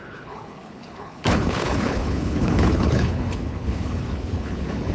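Blast wave of a huge ammonium-nitrate warehouse explosion hitting about one and a half seconds in: a sudden loud boom. It is followed by a sustained loud noise with several sharp cracks.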